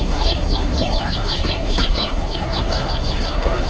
Istanbul Galata passage market: chirping toys
27 June 2008, 00:21